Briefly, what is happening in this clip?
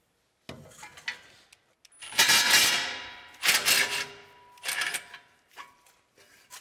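Milwaukee M18 cordless impact wrench with a 13 mm socket hammering in short bursts on exhaust tip clamp bolts, loosening them.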